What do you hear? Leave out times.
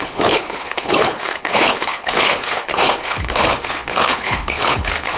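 Pull-cord manual food chopper with six blades chopping carrot pieces.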